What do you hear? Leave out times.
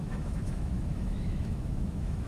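Steady wind rumble on the microphone.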